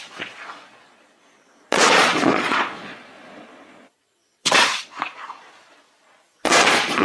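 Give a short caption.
Raccoon Fireworks Tiger Force 24-shot cake firing shot after shot.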